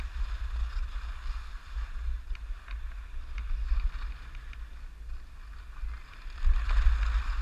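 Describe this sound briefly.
Wind rumbling on the action camera's microphone while skis hiss and scrape over the snow.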